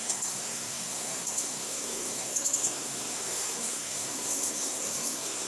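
Light, sharp clicks in small clusters: two near the start, two more a second later, a quick run of four about two and a half seconds in, then softer scattered ticks near the end. They come from small plastic model-kit parts and a paintbrush being handled during hand-painting, over a steady faint hiss.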